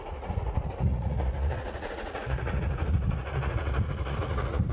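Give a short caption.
Hunslet 0-6-0 tank steam locomotive working hard up a steep gradient, its exhaust beats growing steadily louder as it approaches.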